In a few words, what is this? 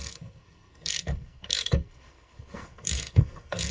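ratchet wrench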